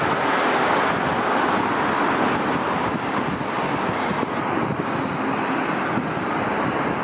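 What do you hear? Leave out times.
Steady rumble of a subway train pulling away on the elevated steel structure, mixed with wind noise on the microphone.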